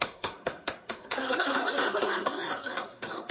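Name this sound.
hand clapping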